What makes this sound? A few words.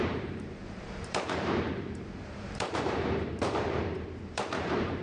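pistol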